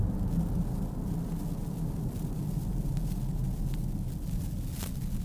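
Steady low road and engine rumble inside a moving car's cabin, with a few faint ticks in the second half.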